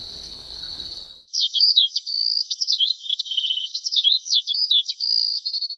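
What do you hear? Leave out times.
Crickets chirring steadily and faintly, a night-time sound.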